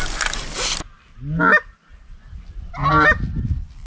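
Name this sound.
goose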